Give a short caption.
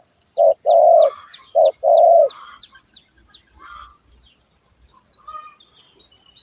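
Spotted dove cooing.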